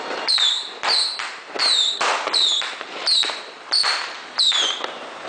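A rhythmic run of sharp bangs, about three every two seconds, each followed by a short ringing tone that falls in pitch.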